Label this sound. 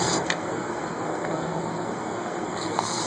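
background noise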